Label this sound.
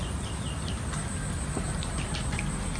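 rooster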